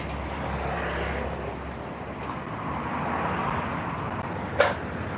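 Outdoor street ambience, a steady traffic-like noise with a low rumble in the first couple of seconds. A single sharp clack comes near the end.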